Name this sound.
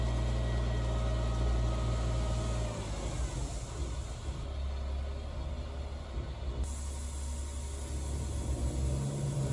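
dump truck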